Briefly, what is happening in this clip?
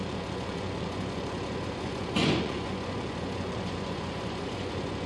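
Vehicle engine idling steadily.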